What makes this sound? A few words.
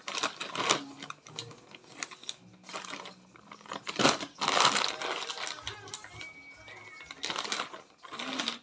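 plastic bag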